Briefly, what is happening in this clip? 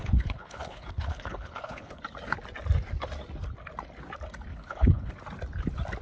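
A pig eating soft papaya up close, chewing with irregular wet smacking clicks, over repeated low thumps.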